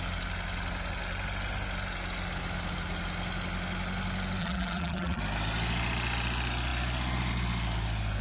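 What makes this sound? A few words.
tractor engine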